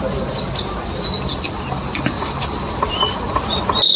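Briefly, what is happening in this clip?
Insects trilling steadily in the background, the high trill changing pitch abruptly a few times.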